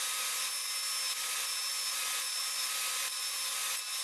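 Table saw running steadily, its blade cutting a wooden piece in shallow passes to clear a groove for a half-lap joint. A faint high whistle comes and goes over the steady noise of the blade.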